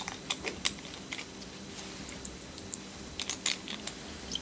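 Scattered light clicks and taps of a glass turbidimeter sample cell and its cap being handled by gloved hands during rinsing: several in the first second, another cluster about three and a half seconds in.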